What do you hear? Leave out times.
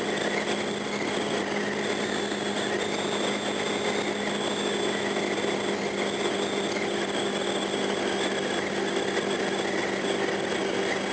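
Kawasaki Ninja 250's parallel-twin engine running at a steady cruise, its pitch holding level, as heard from a helmet camera.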